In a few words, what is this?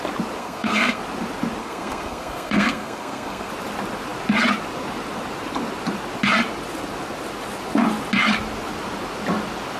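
ladle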